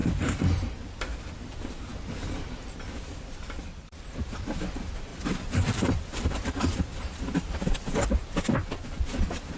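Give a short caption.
Irregular knocks, taps and clicks of wooden mould parts being handled as a silicone mould is opened for demoulding.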